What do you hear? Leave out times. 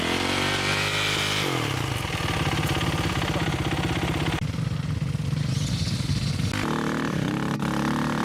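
Enduro dirt-bike engines revving hard and falling back again and again as the bikes claw up steep, rough slopes.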